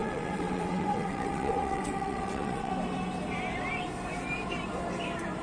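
Dhaka Metro Rail (MRT Line 6) train heard from inside the carriage while running on its track: a steady rumble with a faint motor hum and whine underneath.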